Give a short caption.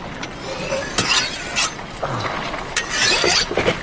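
A blade being sharpened or filed by hand: about five long rasping strokes, with a few light clinks between them.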